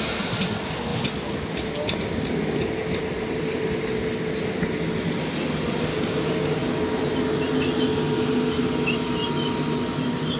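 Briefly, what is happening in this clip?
Southern Class 455 electric multiple unit running past along the platform: steady rolling rumble of wheels on rail with a steady electric motor hum.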